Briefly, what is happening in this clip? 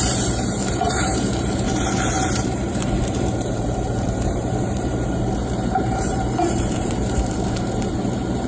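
A slotted plastic spatula working a small pancake in a frying pan.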